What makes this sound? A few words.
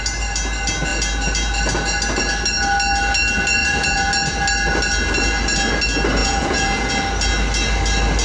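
crossing bell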